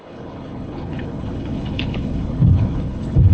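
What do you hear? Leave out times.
Car cabin noise while driving slowly over a rough, unpaved road: a low rumble from the tyres and engine, with knocks and small rattles as the car goes over bumps.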